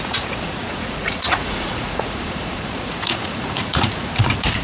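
Computer keyboard being typed on, entering a log-in name: a few separate key clicks, then a quicker run of keystrokes from about three seconds in.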